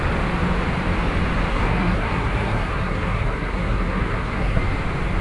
Minzu Overpass, Taoyuan - Traffic noise
Train traveling through, Sony PCM D50 + Soundman OKM II